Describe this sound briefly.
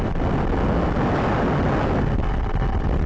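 Loud, distorted wind rush on an RC FPV plane's onboard microphone, with its electric motor and propeller droning underneath.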